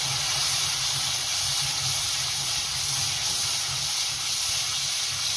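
Freshly added tomato paste sizzling in hot oil with fried onions and ginger-garlic paste in a frying pan: a steady hiss.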